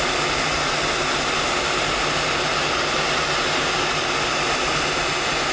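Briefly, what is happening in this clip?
A few short clicks.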